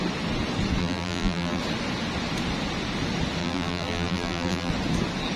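Surf breaking and washing up a sandy beach: a steady rushing noise, with wind rumbling on the microphone.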